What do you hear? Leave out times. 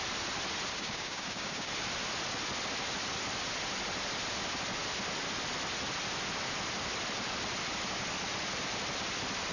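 Top fuel dragster's 8,000-horsepower engine running at a steady idle just after being fired up. It is so loud that the recording overloads into a flat, hiss-like noise.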